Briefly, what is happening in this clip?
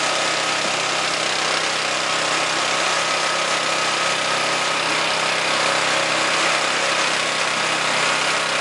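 Concrete mixer engine running steadily at a constant speed, with a thin steady whine over the engine noise.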